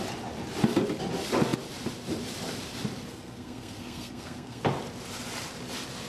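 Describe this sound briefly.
Plastic glove and plastic bag crinkling and rustling as a gloved hand gathers shredded egg crepe from a stainless steel tray, with a few sharp clicks.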